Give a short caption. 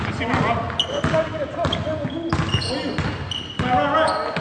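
Basketball dribbled on a gym's hardwood floor.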